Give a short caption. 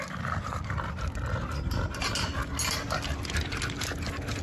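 Metal chain collars on two micro bully dogs jingling and clinking as the dogs sniff and move about, with paws scuffing on gravel.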